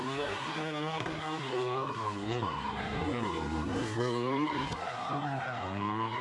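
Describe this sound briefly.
Formula One car's engine revving up and down over and over while its tyres skid and squeal, laying down smoke.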